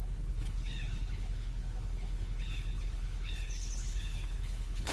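A bird chirping in short repeated calls, four or five of them spread over a few seconds, with a brief higher trill among them, over a steady low rumble. A short burst of noise comes near the end.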